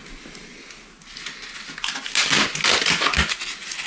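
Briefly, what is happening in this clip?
Pieces of firewood and kindling being laid into a Cubic mini wood stove's small steel firebox, clunking and scraping against the metal. The sounds come in irregular clusters of knocks with short pauses between them.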